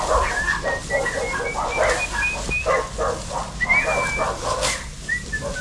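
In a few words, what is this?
dog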